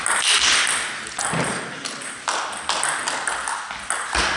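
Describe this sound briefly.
Table tennis ball in a long rally.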